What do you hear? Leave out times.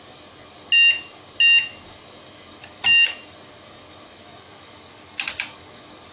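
The 286 PC's internal speaker gives three short beeps, the last a little longer and preceded by a soft thump.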